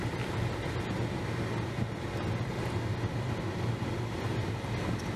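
Steady road and engine noise inside a moving car's cabin, with a constant low hum.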